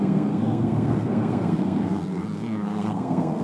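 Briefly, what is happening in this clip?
Several modified underbone racing motorcycle engines revving hard, their pitches rising and falling and overlapping as the bikes race around a dirt grasstrack.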